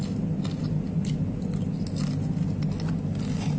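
Chips being chewed, with scattered soft crunches over a steady low hum.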